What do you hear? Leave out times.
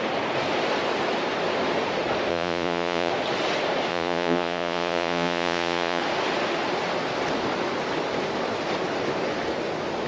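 Sea surf washing against rocks, mixed with wind: a steady rushing noise.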